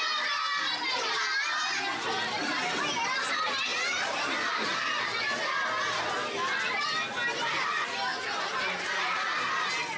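Crowd of boys and men shouting together in a walking procession, many voices overlapping at once, children's voices high and prominent, loud and unbroken.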